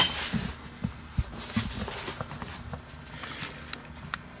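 Soft scattered thumps and light clicks, like footsteps and a handheld camera being moved, over a low steady hum.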